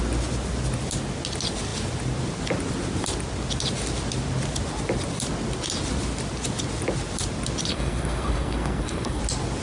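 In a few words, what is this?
knitting needles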